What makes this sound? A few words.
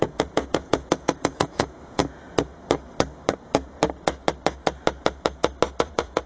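clicks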